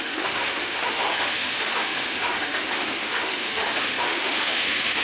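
Rain on a wet road, a steady hiss with scattered faint ticks; near the end the hiss swells as a vehicle's tyres come along the wet road.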